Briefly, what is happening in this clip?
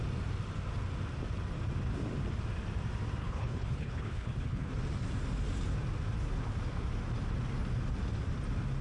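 Motorcycle riding in city traffic: steady engine and road noise.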